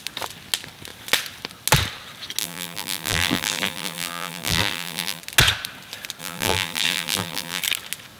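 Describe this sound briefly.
A piece of bark-covered log being broken and torn apart by hand. A few scattered snaps.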